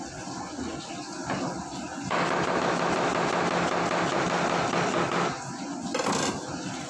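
Kitchen knife rapidly chopping onion on a cutting board: a fast, unbroken run of knocks lasting about three seconds, starting about two and a half seconds in, followed a little later by a short burst of noise.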